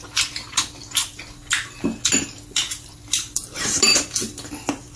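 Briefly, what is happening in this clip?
Stainless-steel chopsticks clicking and scraping against a ceramic rice bowl in irregular short clicks, with a man chewing food.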